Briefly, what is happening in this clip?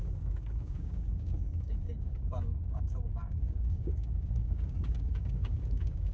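Lexus RX300 on a rough dirt road, heard from inside the cabin: a steady low rumble of tyres and engine, with frequent small knocks and rattles as the car rides over the ruts.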